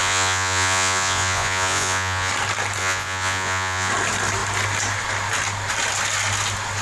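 Dry pasta poured from a plastic bag into a pot of boiling water: a run of small rattles and clicks as the pasta and bag shift, over the rush of the boiling water. A steady low hum runs underneath.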